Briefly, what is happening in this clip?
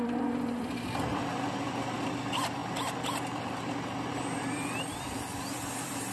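Crimped-steel wire cup brush spinning in a drill press while a bolt turned in a cordless drill is pressed against it to clean it: a steady motor whir with a bright hiss of wire on steel.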